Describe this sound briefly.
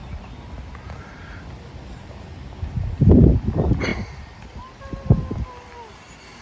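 Steady low rumble of wind on the microphone, with faint distant voices.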